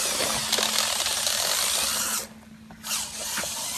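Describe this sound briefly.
Small electric motors and gearing of a motorized Lego Technic buggy whining, the pitch rising and falling as it drives, over a steady hiss of tyres on gravel and grass.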